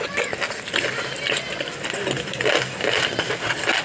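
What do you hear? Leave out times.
Close-miked eating by hand: fingers squishing rice into chicken gravy and wet chewing of rice and chicken, with many short mouth clicks and a few louder bursts of mixing.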